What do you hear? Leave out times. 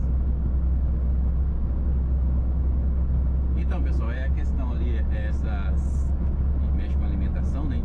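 Cab interior of a Mercedes-Benz Atego 3030 truck under way: a steady, loud diesel engine drone with road noise.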